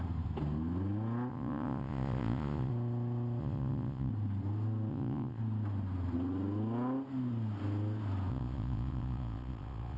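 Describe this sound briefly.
Rock-crawling buggy's engine revving in repeated bursts as it climbs a rock ledge under load.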